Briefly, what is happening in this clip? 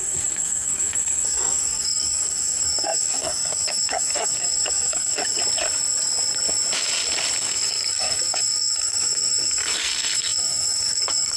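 A steady high-pitched drone of insects, with a few sharp knocks and clicks as limes are handled, cut with a knife and squeezed over a wooden mortar.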